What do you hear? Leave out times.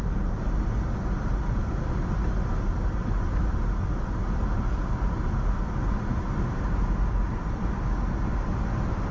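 Car driving at a steady pace: continuous low road and engine rumble with no breaks or changes.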